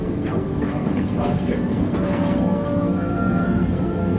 SeaTac Airport - SeaTac #2
Aboard the South Satellite shuttle subway train. I like the bilingual announcements but the ride is less than two minutes. I continued taping out to the concourse.
Washington, United States of America, 11 December 1998, 09:50